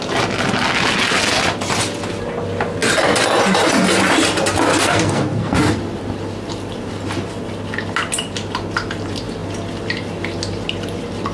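Kitchen handling sounds: rustling and pressing as a puff-pastry lid is fitted over a pie dish, then one sharp clack of utensils about halfway through. After that come light, scattered clicks of a utensil against a plastic bowl as egg is beaten for an egg wash.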